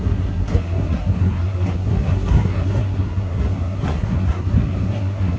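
Indian Railways passenger coaches rolling past on an arriving express train: a steady low rumble of the wheels on the rails, with a sharp clack every second or so as the wheels cross rail joints.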